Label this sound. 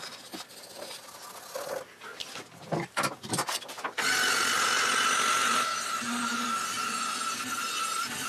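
drill, band saw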